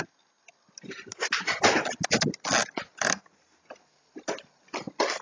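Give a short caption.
A cat's claws scrabbling and scratching on a rolled-up rug as it climbs. Three noisy bursts of scraping.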